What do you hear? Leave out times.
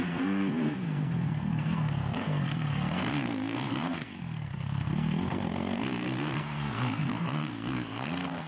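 Motocross dirt bike engine revving up and dropping back over and over as the bike is ridden over jumps and corners.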